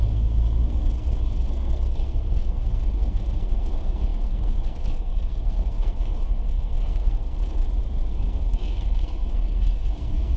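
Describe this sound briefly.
Volvo B9TL double-decker bus running along the road, a steady low rumble of engine and road noise heard from on board.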